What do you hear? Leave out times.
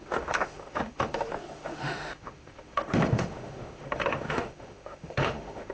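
A Phillips screwdriver turns a screw into the plastic turning mechanism of a clear plastic incubator lid: irregular small clicks and scrapes.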